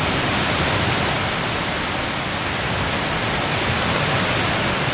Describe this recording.
Baltic sea shore, recorded from the top of a derelict coastal defence battery. Recorded with ZOOM H5 and Rode NTG3b.